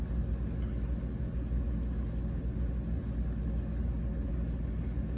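Small motor of a rotating display turntable running steadily: a low hum and rumble with faint regular ticking, about three a second.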